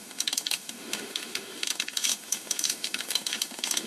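Quick, irregular plastic clicks from a Bandai Buzz Lightyear model-kit figure being handled, with fingers pressing the chest button that should spring its wings out.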